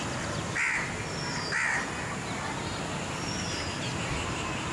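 Two short, harsh, caw-like bird calls about a second apart. Faint thin chirps of small birds come in between and after them.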